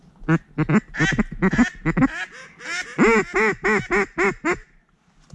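Loud mallard-style duck quacking: a loose string of quacks, then a steady run of about six quacks, roughly three a second, each rising and falling in pitch. The calling stops about a second before the end.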